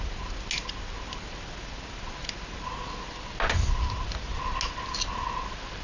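A few sharp clicks and taps of small hand tools on a circuit board, the loudest about three and a half seconds in, as a shorted diode is removed from the ignitor's board.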